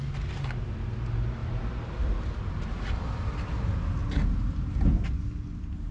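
Steady low mechanical hum, with a few light clicks and a short knock about four and a half seconds in.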